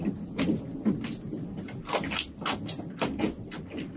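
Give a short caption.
Close-miked eating sounds: chewing and smacking on prawn meat, with crackling and snapping as gloved hands peel the prawn shells apart. A dense, irregular run of clicks.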